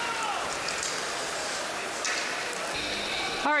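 Steady ice hockey arena ambience during live play: crowd noise and the sound of play on the ice, at an even level. Near the end it cuts to a man speaking.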